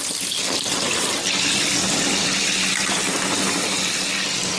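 Kitchen tap running steadily as blueberries are rinsed under it, with a few light clicks.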